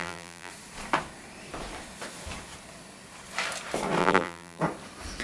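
Handling noise: a few scattered light clicks and knocks, with a louder cluster of them about three and a half seconds in.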